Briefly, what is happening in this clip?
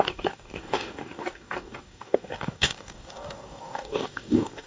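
Close-miked chewing of a mouthful of spicy tteokbokki.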